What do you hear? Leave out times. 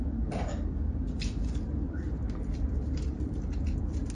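Scissors snipping at an album's plastic shrink wrap, with the wrap crinkling and tearing as it is peeled off, and scattered clicks and taps of handling. A steady low hum runs underneath.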